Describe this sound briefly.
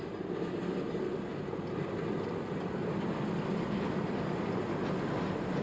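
Freight train of covered sliding-wall wagons rolling past, with steady wheel-on-rail noise.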